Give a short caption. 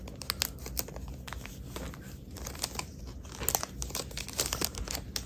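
Glossy trading-card packets crinkling and rustling as they are cut open with small scissors and the cards pulled out.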